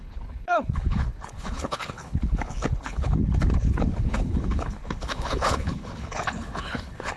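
Several people's footsteps on dry, grassy ground, an irregular run of short steps and scuffs, with a brief vocal sound about half a second in.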